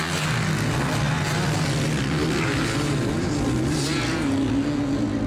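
Several motocross bike engines running hard at high revs as they climb together under load, their pitch wavering slightly.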